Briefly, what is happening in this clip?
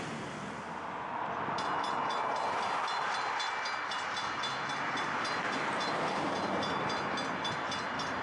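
Railroad crossing's Safetran mechanical bells ringing in rapid strokes while the gates come down, signalling an approaching train.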